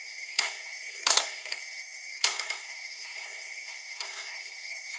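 A kitten batting at a hanging computer mouse: a handful of sharp clicks and knocks at irregular intervals, a short cluster of them between the first and second, over a steady high-pitched drone.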